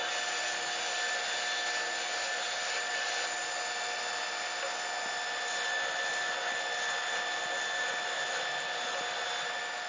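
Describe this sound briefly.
Electric bench belt grinder running with a steady motor whine, while a new metal bushing is held against its abrasive belt. A rasping grind starts and stops repeatedly as the bushing's outside is taken down to fit its housing by hand.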